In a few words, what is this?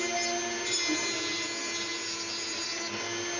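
rotary tool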